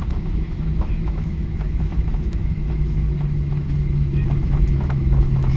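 Cabin noise inside a Boeing 737-800 slowing on the runway after landing: a steady low rumble from its CFM56 engines at idle and the wheels rolling on the tarmac, with a humming tone that drops lower about two and a half seconds in and a few light cabin rattles.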